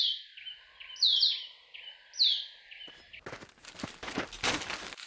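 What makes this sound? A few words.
bird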